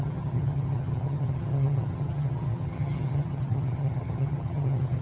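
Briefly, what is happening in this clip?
Steady low hum of an air-conditioning unit running, unchanging throughout.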